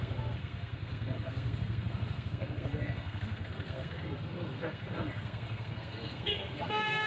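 A vehicle engine idling with a steady low rumble under a crowd's overlapping talk, and near the end a vehicle horn toots once, loud and brief.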